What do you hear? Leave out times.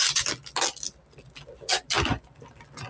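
Intermittent clicks and clatter of food containers and cutlery being handled during a meal, a few sharp knocks among them, with quiet gaps between.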